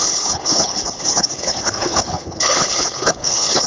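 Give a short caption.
Electric wood lathe spinning a heart pine handle blank while a turning tool cuts it, a continuous rough, hissing scrape. It drops out for an instant many times and comes straight back as the tool lifts off and bites into the wood again.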